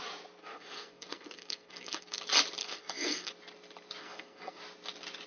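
Cereal bar wrapper being handled, crinkling in short irregular rustles, loudest about two seconds in.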